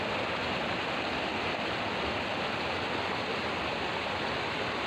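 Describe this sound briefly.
River water rushing and splashing steadily over and through the bamboo slats of a bidai fish trap, a loud, even rush that never lets up.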